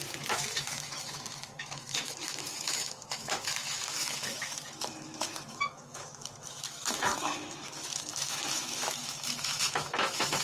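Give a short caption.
Clear plastic film wrapping crinkling and crackling as hands tear and peel it off a small box, with irregular sharp snaps of the plastic.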